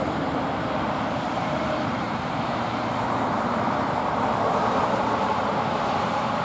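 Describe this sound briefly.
Road traffic: pickup trucks driving past, a steady wash of tyre and engine noise that swells and fades slowly.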